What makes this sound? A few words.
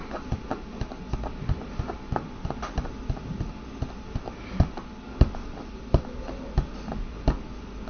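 clicks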